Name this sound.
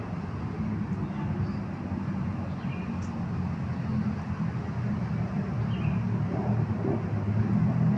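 background rumble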